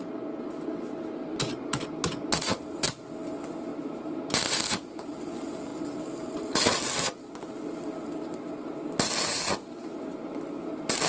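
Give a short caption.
Stick arc welding.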